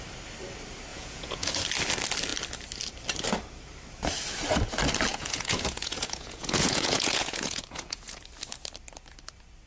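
Clear plastic bags of model-kit parts crinkling as they are handled, in irregular bursts starting about one and a half seconds in and dying away near the end.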